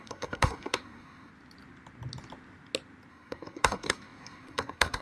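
Keystrokes on a computer keyboard as a password is typed: sharp key clicks in irregular clusters with short pauses between them.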